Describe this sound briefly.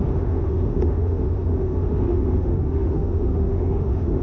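Steady low rumble of wind and road noise picked up by an action camera mounted on a road bike while riding, without breaks.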